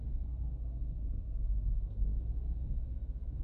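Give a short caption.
2012 Subaru WRX STI's turbocharged 2.5-litre flat-four engine on a cold start.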